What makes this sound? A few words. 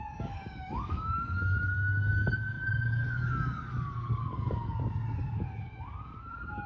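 fire truck siren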